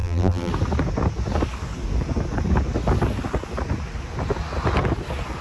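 Wind buffeting the microphone, with road rumble, from a moving car: a loud, gusty low rumble.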